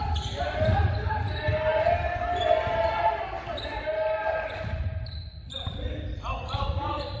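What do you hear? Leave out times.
A basketball being dribbled and bounced on a hardwood gym floor, with repeated knocks throughout, in a large hall, mixed with players' shouting voices.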